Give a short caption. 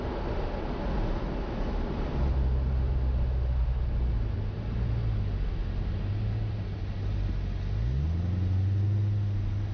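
2014 C7 Corvette Stingray Z51's 6.2-litre LT1 V8 running at low road speed, heard from inside the cabin with road noise.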